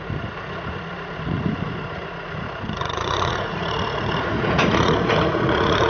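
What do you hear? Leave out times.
Kubota M6040SU tractor's diesel engine running steadily under load while pulling a disc plough through dry field soil.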